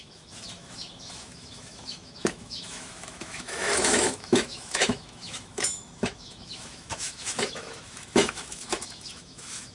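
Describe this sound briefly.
Hand work on a scooter's engine and rear wheel unit.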